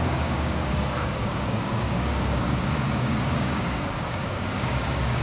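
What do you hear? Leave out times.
Toyota Land Cruiser engine running under load, its revs rising and falling, with a higher whine that glides up and down along with it.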